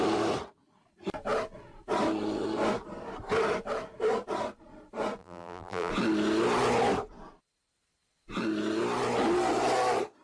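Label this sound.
bear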